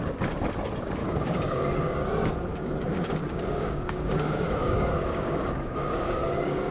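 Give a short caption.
Electric enduro motorcycle with a 12 kW MG160A motor being ridden: the motor's whine rises and falls with the throttle over a steady low rumble.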